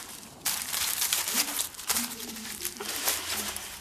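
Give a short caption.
Cloth and a bag rustling and crinkling as clothes are handled and packed, in several bursts.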